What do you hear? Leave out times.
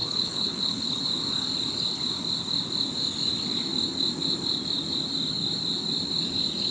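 Insects trilling without a break: one high, fast-pulsing trill holds steady throughout, over a low, even background rumble.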